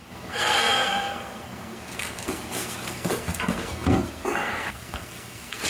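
A man's breathy sigh, then handling noises as he bends down: a few light knocks and one dull thump, and another breathy exhale near the end.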